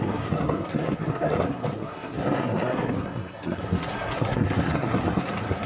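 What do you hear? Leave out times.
Ride noise of an open-sided auto-rickshaw moving along a rural road: its motor runs steadily with a thin steady whine over loud road and wind noise.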